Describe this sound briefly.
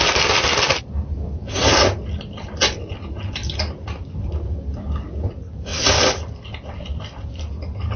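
Close-up eating sounds of spicy instant ramen.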